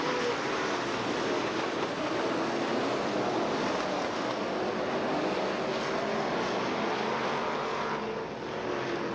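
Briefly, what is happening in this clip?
A field of dirt late model race cars under racing power on a dirt oval: several V8 engines at once, their pitches rising and falling as the cars accelerate, lift and pass by. The sound is loud and continuous throughout.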